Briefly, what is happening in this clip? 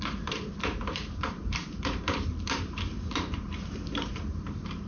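Piston ring compressor being tightened around a Chevy 350 piston with its ratchet key.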